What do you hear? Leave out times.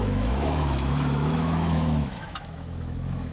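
Off-road jeep's engine revving under load as it climbs a dirt slope, its pitch rising and falling with the throttle.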